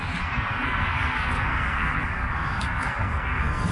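Wind buffeting the microphone: an uneven low rumble under a steady rushing noise.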